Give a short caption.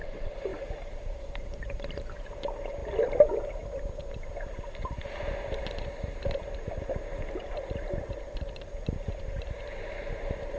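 Muffled underwater water noise and gurgling, recorded underwater, with scattered small clicks and a low rumble.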